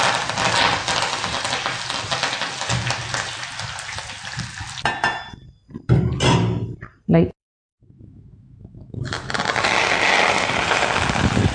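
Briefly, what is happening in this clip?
Mustard seeds, urad dal, cumin, cashews and curry leaves sizzling and spluttering in hot oil in an iron kadai, stirred with a metal slotted spatula. After a short break, the hot tempering is scraped from the kadai onto cooked rice.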